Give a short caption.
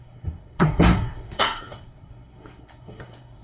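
Tableware knocking on a table.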